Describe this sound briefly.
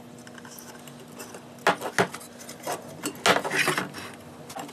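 Brass lamp parts clinking and rattling as they are handled and fitted together on a workbench: scattered sharp metal clicks and knocks with pauses between.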